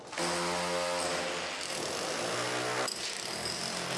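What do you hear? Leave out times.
Two sledgehammer blows on a brick wall.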